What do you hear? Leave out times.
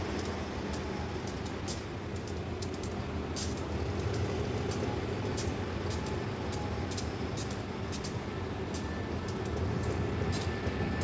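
Diesel-electric locomotive of the State Railway of Thailand drawing slowly into a station, its engine running with a steady drone and low rumble.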